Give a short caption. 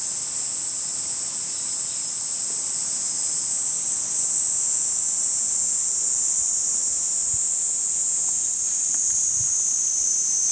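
Steady high-pitched chorus of summer cicadas, several shrilling at once.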